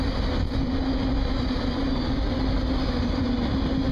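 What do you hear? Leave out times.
A freight train of autorack cars rolling past, its steel wheels on the rails making a steady, unbroken noise with a low hum running beneath it.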